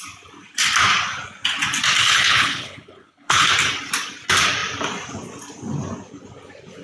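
Computer keyboard keystrokes and clicks in short clusters, with a quick run of taps about one and a half seconds in, as a command is typed and entered.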